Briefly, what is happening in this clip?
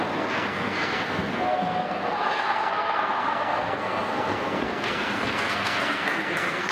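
Indoor ice-rink game sound during youth hockey: spectators talking and calling out, with sharp clacks of sticks and puck and skates on the ice, over a steady low hum.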